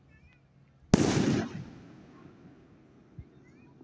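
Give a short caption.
Aerial fireworks.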